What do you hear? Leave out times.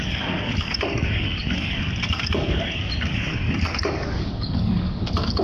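Teabag filling and packing machine running.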